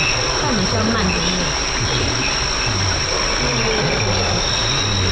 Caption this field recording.
Dogs barking, Frogs chirping, Firefly habitat area